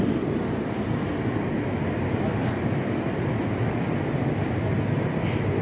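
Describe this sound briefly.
Steady running noise of a Moscow Metro 81-765.2 'Moskva 2018' train car under way in the tunnel, heard from inside the passenger saloon: a low, even rumble of wheels and running gear.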